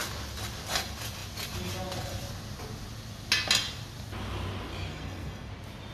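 Kitchenware being handled: a few sharp clinks and knocks, the loudest pair a little under three and a half seconds in, over a steady low rumble.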